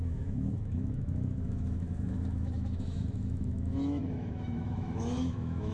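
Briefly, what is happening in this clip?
Mazda RX-7's 13B rotary engine revving up and down hard under throttle.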